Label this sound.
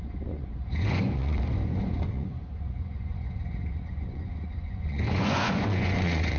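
truck exhaust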